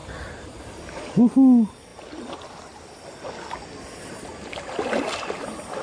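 River water sloshing and splashing around people wading chest-deep, with a short loud exclamation from a person about 1.2 seconds in and a burst of splashing about four and a half seconds in.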